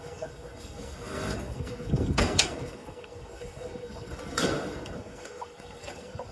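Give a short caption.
Corrugated metal roofing sheets scraping and rattling as they are slid over a concrete tank and weighted down with bricks: a few noisy scrapes and clunks.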